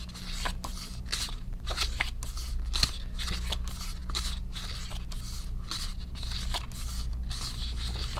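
Paper and plastic rustling and crinkling as a K-pop album's packaging and pages are handled: a steady run of quick irregular rubs and crackles, over a faint low hum.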